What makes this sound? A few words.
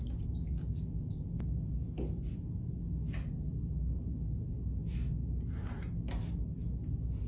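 wet clay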